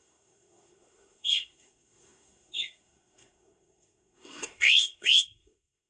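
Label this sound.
whistle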